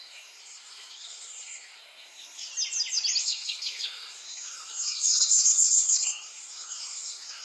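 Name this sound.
bird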